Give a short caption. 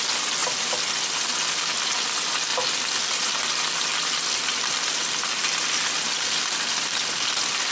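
Meatballs sizzling in hot fat in a cast iron skillet, a steady crackling hiss, with soft scrapes and taps as a wooden spoon turns them over in the pan.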